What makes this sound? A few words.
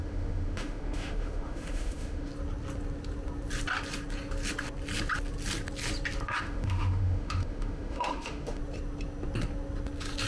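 water tap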